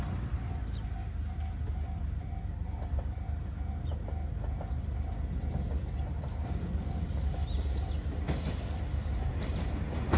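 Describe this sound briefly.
A level-crossing alarm rings in an even repeating pattern over a low rumble.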